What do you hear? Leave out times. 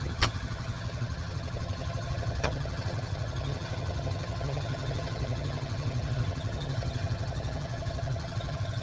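2013 CF Moto Rancher 600 UTV's engine idling steadily.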